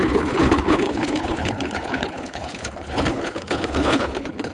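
Green Machine ride-on trike's hard plastic wheels rolling over asphalt with a rapid rattling clatter; the big front wheel is cracked and battered, with a bump in it. The sound drops off near the end as the trike moves away.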